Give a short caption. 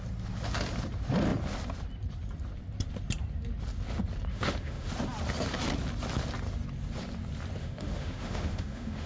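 Footsteps and scattered knocks and clatter.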